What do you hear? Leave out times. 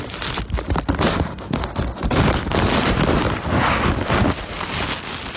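Plastic courier mailer and inner plastic packaging being torn open and crumpled by hand.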